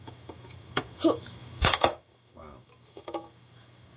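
A few light clicks and one sharp knock a little under two seconds in: a small toy figure on a toy skateboard knocking against a homemade metal-box and wooden ramp.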